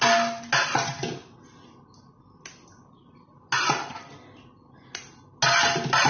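A spoon scraping and knocking against aluminium pots as cooked shrimp is spooned out onto rice: several short scrapes in three clusters, a few with a brief metallic ring.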